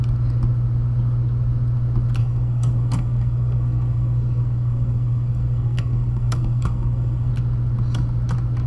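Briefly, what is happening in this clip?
Irregular clicking of a computer mouse and keyboard as polygons are drawn on a 3D mesh, some clicks coming in quick clusters. A steady low hum runs underneath.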